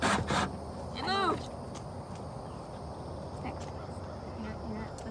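Hand saw cutting a wooden board in a plastic miter box: a few quick strokes, about three a second, in the first moment, then a short pitched voice-like sound about a second in, after which only faint, scattered saw scrapes are heard.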